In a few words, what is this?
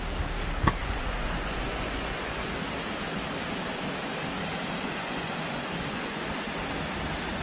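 ambient noise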